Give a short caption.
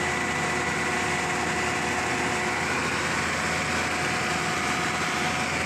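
Diesel engine of heavy construction machinery running steadily.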